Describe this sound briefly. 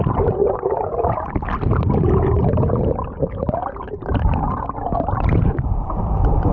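Muffled sloshing, gurgling and low rumbling of seawater around a camera held just under the surface.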